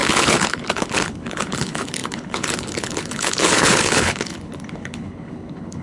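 Clear plastic wrapping crinkling and crackling as it is handled and pulled off a figurine, loudest about three and a half seconds in, then stopping. A few faint clicks near the end.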